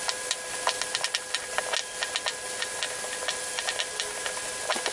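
Chef's knife dicing onion on a plastic cutting board: irregular sharp taps of the blade striking the board, several a second.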